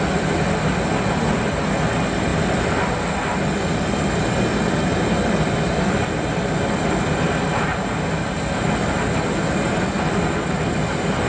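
Glassworking bench torch burning with a steady rushing hiss as glass is heated in its flame.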